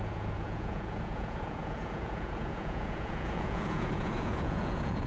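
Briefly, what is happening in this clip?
Hino tractor-trailer's diesel engine running as the rig drives off slowly, with road noise. The engine note rises and falls.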